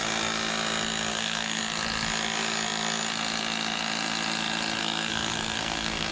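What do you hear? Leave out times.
Electric rotary hammer running continuously with a long bit driven down into the soil, a steady, even machine sound.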